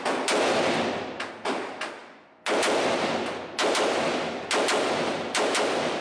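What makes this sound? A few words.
gunshot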